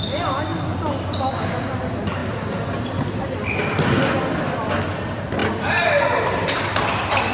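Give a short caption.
Badminton rackets hitting a shuttlecock and shoes squeaking on the court floor over steady crowd chatter in a sports hall.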